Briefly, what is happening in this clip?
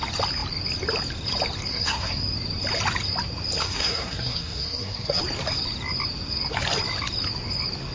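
Frogs croaking in short runs of two or three calls, over a steady high-pitched trill and light water lapping and dripping.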